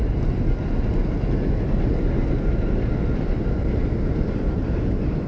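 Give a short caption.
Wind buffeting the camera's microphone, a steady loud rumble.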